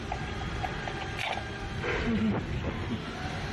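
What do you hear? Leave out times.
Handling noise: rustling and a few sharp clicks and knocks as a power cable and its plug are handled.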